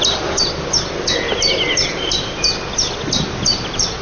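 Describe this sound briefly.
Birds singing over a steady outdoor background.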